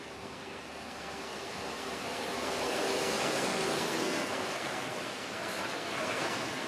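A train drawing near. Its running noise swells to a peak about three and a half seconds in, with a steady hum that stops about a second later.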